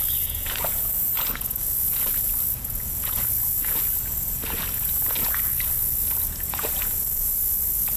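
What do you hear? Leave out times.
American alligator splashing and chomping on a chunk of meat at the water's surface.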